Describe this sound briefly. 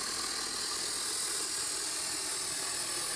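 Home-made gas turbine built around a turbocharger running loudly, a steady rushing roar with a high whine that slowly rises and falls.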